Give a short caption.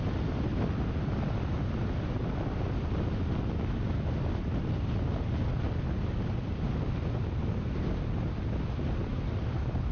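Steady rushing wind on the microphone of a camera mounted on a moving car, mixed with road noise.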